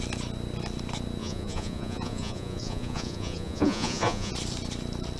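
Metal tweezers picking apart a dry, furry owl pellet on a paper plate: faint scratching and light ticks, with two louder taps about four seconds in, over a steady low hum.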